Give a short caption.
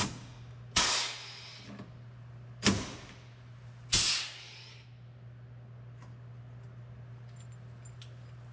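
Pneumatic rivet gun setting rivets in a truck cab's sheet metal.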